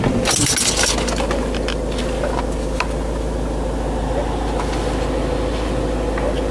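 Steady low running hum of the Volvo S40 heard inside its cabin. A brief rustle comes about half a second in and a single sharp click around two and a half seconds in.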